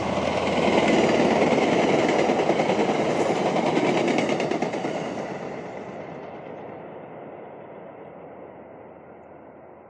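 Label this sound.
train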